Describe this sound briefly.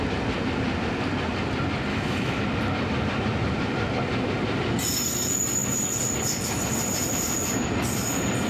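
Steam-hauled train of passenger coaches rolling slowly past and away.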